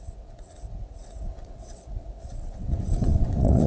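Rubbing and scraping, faint at first and growing much louder about three seconds in, as a climber's gloved hands and gear move against a beech trunk close to the microphone.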